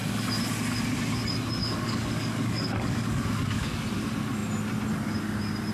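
Electric motor and propeller of a Dynam Sbach 342 RC aerobatic plane droning steadily high overhead. A falling tone tails off at the very start, and there is a single click about two and a half seconds in.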